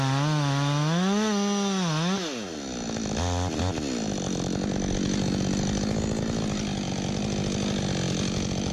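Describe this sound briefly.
Two-stroke chainsaw running near full throttle while cutting wood, its engine pitch repeatedly dipping and recovering as the chain loads up in the cut.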